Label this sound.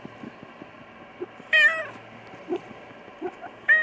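cat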